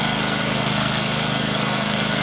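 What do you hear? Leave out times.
Fire engine's diesel engine running steadily at idle, with a hose line connected to its pump.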